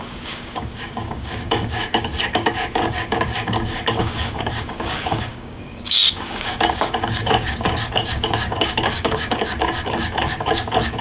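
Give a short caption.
A rusty keyless drill chuck being twisted back and forth by hand on its spindle: a dry, grainy rasp of metal rubbing on metal.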